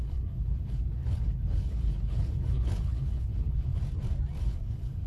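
Steady low engine and tyre rumble inside the cabin of a Tata Tiago hatchback driving along a rough, broken lane.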